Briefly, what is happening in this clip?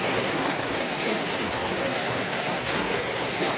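Steady rainfall on a wet street and parked cars: an even hiss of falling drops with a few sharper drip ticks.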